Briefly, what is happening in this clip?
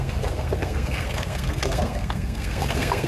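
Sea water lapping and trickling at the shore, with a faint steady low hum and scattered small ticks.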